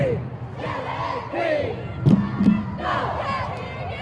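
High-school cheerleading squad shouting a cheer together in short, loud phrases, many voices at once. Two sharp thumps come a little past the middle.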